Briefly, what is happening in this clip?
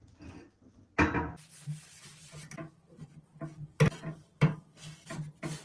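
A cloth rubbing over a bamboo-and-metal countertop shelf as it is wiped, with scattered knocks and clacks as the shelf is moved on a stone countertop and spice jars are set on it.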